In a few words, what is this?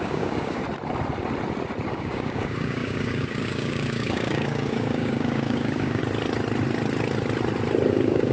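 motorcycle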